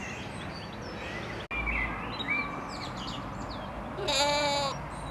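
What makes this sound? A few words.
sheep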